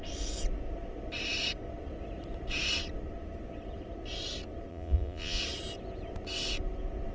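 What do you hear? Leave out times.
Barn owl nestlings' hissing begging calls, the food-begging "snore".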